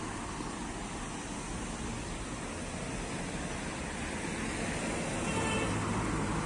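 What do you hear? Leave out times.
Street traffic.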